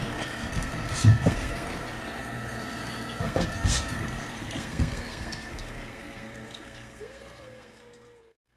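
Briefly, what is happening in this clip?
Irregular taps, clicks and scrabbling knocks from a Shetland sheepdog puppy's front paws working at the edge of a fabric sofa.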